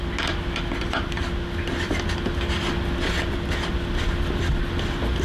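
Metal bicycle tools and parts clicking and clinking as they are handled, in irregular taps, over a steady hum.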